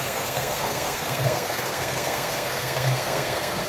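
Rainwater running down a downspout made of clear PET plastic bottles joined end to end: a steady splashing, rushing flow.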